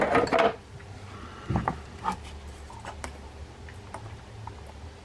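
A man's voice briefly at the start, then faint, scattered small clicks and ticks of a tool working a tiny E-clip loose on the axle shaft of a Penn Formula 15LD lever-drag fishing reel's side plate.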